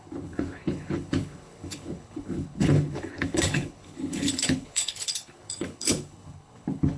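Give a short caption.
Ratchet wrench clicking in short strokes as it turns a puller's forcing screw to draw the rear bearing out of an alternator's rear housing.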